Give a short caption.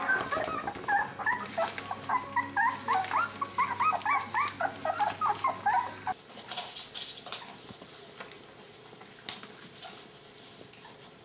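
Three-week-old Border collie puppies whimpering and squealing in high, wavering cries, in two spells with a lull between, over the rustle and crackle of newspaper under their paws.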